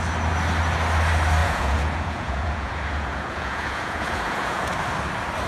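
Cars passing on the highway below: tyre and road noise that swells about a second or two in and then eases off, over a low steady rumble.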